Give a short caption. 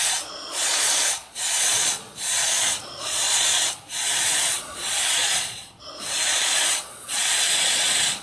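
Oxygen hissing from a small resuscitation mask on a hose, held over a smoke-affected kitten's face.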